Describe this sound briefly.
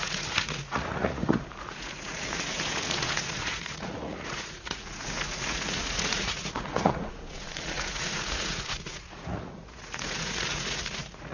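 Soft, crisp powder-coated blocks being crushed and squeezed by gloved hands: a continuous crackling crunch.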